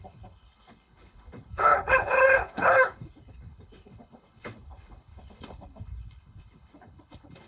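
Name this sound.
rooster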